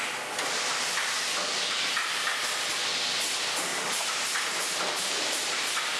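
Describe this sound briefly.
Shot-glass filling line running: filled, lidded shot cups clatter against each other and the guide rail as the rotating accumulation table carries them round, a stream of quick small knocks over a steady machine hiss.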